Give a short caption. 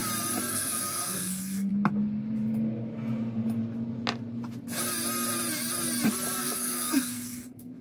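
Angle grinder with a wire wheel stripping paint off a steel hydraulic cylinder.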